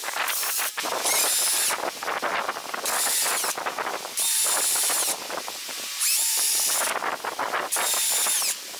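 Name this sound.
cordless drill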